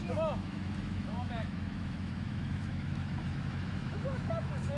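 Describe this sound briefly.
Truck engine running under load as it tows a dragster out of a muddy ditch on a strap.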